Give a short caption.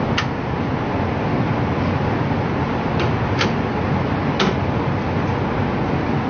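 Loud, steady rushing air noise from an indoor shooting range's ventilation system, with about a dozen faint, sharp clicks scattered unevenly through it.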